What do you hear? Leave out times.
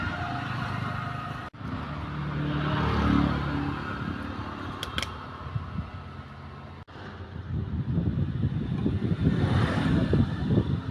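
Outdoor rumble of motor vehicle engines passing nearby, swelling and fading a few times, with brief breaks in the sound.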